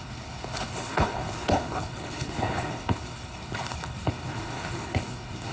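Stylus tip tapping on a tablet's glass screen while drawing: irregular sharp clicks, a few louder among fainter ticks.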